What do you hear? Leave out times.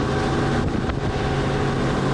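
Bass boat's outboard motor running steadily at speed.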